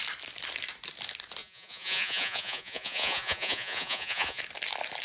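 Foil wrapper of a Pokémon card booster pack crinkling and tearing as it is ripped open by hand, in irregular crackles with a short lull about two seconds in.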